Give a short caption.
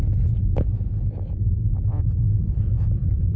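A car driving on a dirt road: a loud low rumble of the tyres.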